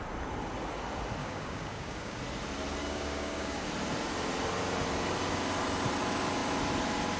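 Exhaust note of a Subaru Impreza Sport 2.0i's 2.0-litre flat-four (boxer) engine, running with the revs raised slowly, held for a few seconds, then easing back near the end.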